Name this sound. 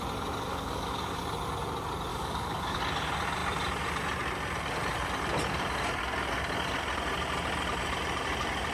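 truck engine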